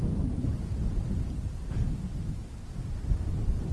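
Strong wind buffeting the microphone in an unsteady low rumble, with rough surf breaking on a shingle beach.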